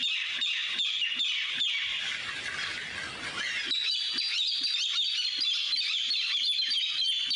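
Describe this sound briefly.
Barred rail calling: a continuous, rapid series of high notes, a recorded call played as a lure for trapping rails.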